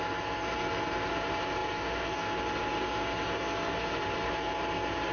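John Deere tractor engine heard from inside the cab, running at a steady pace under load while pulling a mole plough, with an even drone and a constant whine.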